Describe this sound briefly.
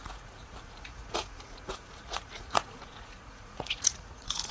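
Close-miked biting and chewing of crispy breaded fried calamari, with many irregular sharp crunches and crackles, alongside softer chewing of fried salmon and rice.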